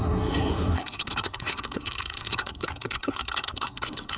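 Rapid, irregular clicking of a hand ratchet running down the flywheel bolts, starting about half a second in.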